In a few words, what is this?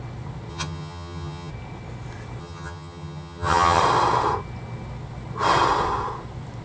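blowing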